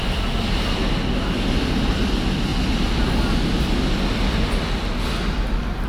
高雄車站, Sanmin Dist., Kaohsiung City - Construction sound
Outside the station, Construction sound, Traffic sound
Sanmin District, Kaohsiung City, Taiwan, 22 November 2016, 15:41